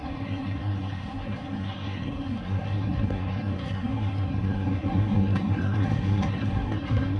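Steady low droning hum, with a few faint knocks.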